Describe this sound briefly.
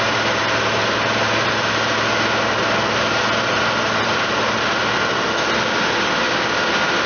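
Small Caterpillar crawler dozer's diesel engine running steadily and loudly close by as the machine pushes and spreads crushed stone with its blade.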